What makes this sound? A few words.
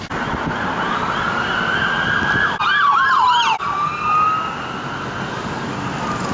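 siren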